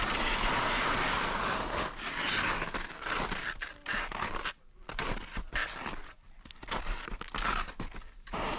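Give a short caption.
Skis sliding and scraping over snow on a downhill run: a loud, steady hiss broken by a few short pauses.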